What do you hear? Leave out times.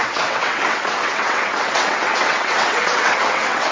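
Audience applauding, with many hands clapping in a steady, even stream.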